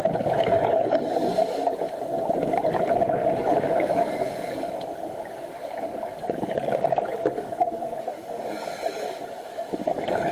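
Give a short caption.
Muffled underwater ambience picked up by a submerged camera.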